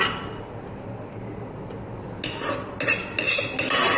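Metal spoon scraping and clinking against the inside of a pressure cooker, scooping out boiled raw mango. A short scrape at the start, then a pause, then a quick run of scrapes and clinks in the last two seconds, loudest near the end.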